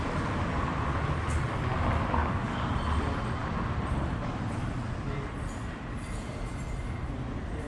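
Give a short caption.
City street ambience.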